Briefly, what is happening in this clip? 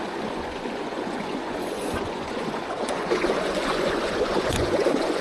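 Small rocky creek running over stones.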